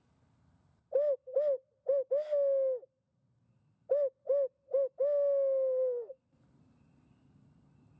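Owl hooter call blown by mouth, giving two barred-owl phrases of three short hoots and one longer hoot that falls away at the end. It is a locator call, meant to make roosting turkey gobblers answer with a gobble.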